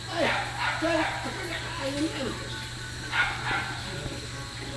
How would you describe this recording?
At the corner of the junction, Insect noise, traffic sound, Frog croak, Beside the Aboriginal restaurant, Dog barking, Binaural recordings, Sony PCM D100+ Soundman OKM II